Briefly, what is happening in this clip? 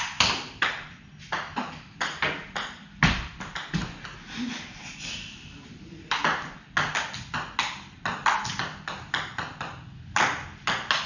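Table tennis rally.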